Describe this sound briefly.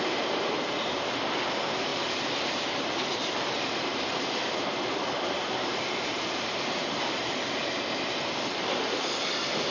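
Steady, loud rushing hiss of a compressed-air paint spray gun and spray-booth extraction running without a break while safe panels are sprayed.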